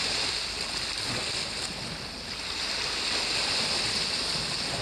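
Waves washing against a rocky shore, a steady rush with a constant high hiss over it.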